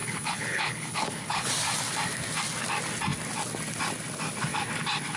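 Pug panting, a faint, even rhythm of short breaths at about three a second.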